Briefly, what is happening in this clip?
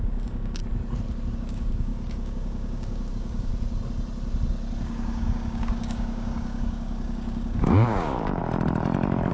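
Top-handle chainsaw idling.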